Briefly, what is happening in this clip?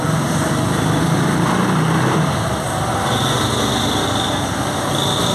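Street traffic: a passing motor vehicle.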